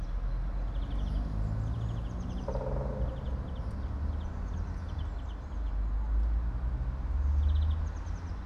all the mornings of the ... - apr 19 2013 fri